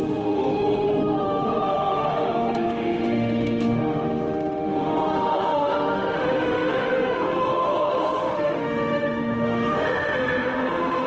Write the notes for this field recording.
Concerto sacro: Totus Tuus Schola Cantorum Sedico